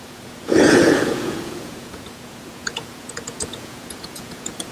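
Light typing on a 2010 MacBook Pro's built-in keyboard: a quick, irregular run of soft key clicks in the second half as a Wi-Fi password is entered. Before it, about half a second in, a short soft rustling noise.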